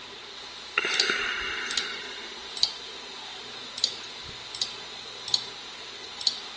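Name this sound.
computer mouse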